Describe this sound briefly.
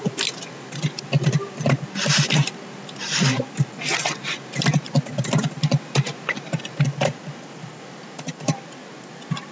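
Typing on a computer keyboard: irregular keystrokes as a line of code is entered.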